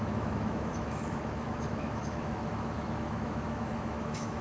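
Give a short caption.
Steady low, machine-like outdoor background hum.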